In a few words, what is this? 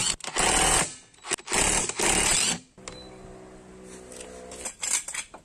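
impact wrench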